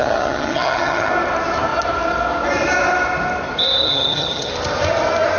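Men's voices shouting long calls during a standing Greco-Roman wrestling exchange, with scattered thuds and knocks from feet and bodies on the wrestling mat. A brief high steady tone sounds about three and a half seconds in.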